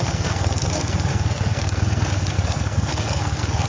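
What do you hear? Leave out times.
Motorcycle engine running steadily while riding along a road, a continuous low drone.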